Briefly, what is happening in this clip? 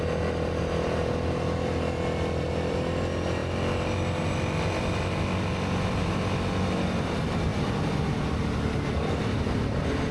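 ATV engine running steadily under way on a gravel road.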